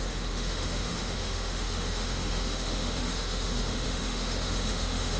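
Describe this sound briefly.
Outdoor air-conditioning condensing unit running under test: a steady low hum from the compressor with an even noise of the condenser fan over it, unchanging throughout.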